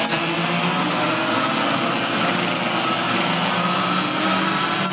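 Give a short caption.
Several Yamaha two-stroke cadet kart engines racing together, their overlapping whines rising and falling as the karts brake into and accelerate out of the corners.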